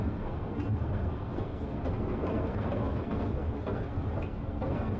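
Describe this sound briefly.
Interior running sound of a 183-series electric train's motor car (MoHa 182): steady wheel rumble and hum from the MT54 traction motors.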